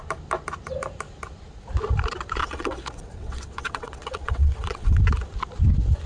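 A metal spoon stirring thick hair-colouring mask cream in a plastic tint bowl: quick clicks of the spoon against the bowl and wet squelches of the cream, with a few dull low thumps in the second half.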